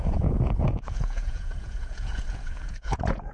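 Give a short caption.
Muffled sound through a waterproof camera housing.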